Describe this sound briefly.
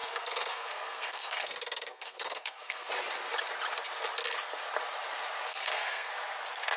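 Time-lapse shop sound: a quick, dense jumble of metallic clicks and clinks from hand tools on a hub puller, while a seized CV axle is worked out of the hub.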